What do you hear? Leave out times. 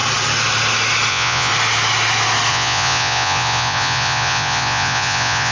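Gleaner combine harvester running in a wheat field with a steady low engine hum, its machine noise swelling and falling away as it drives past.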